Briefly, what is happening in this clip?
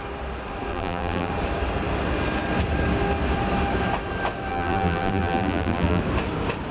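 České dráhy class 680 Pendolino electric train running close past at speed: a loud rumble of wheels on rail.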